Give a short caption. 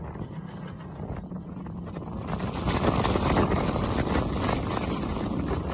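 Kraken, a Bolliger & Mabillard floorless roller coaster, heard from the front seat in mid-ride.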